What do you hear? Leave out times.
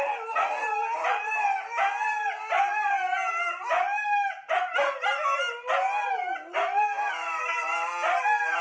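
Two Siberian huskies howling and calling back and forth at each other, long wavering howls broken by short sharp calls.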